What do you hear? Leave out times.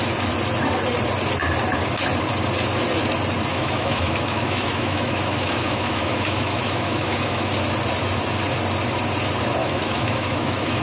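Cooked rice sizzling and frying in a hot pan as it is stirred and turned with a utensil.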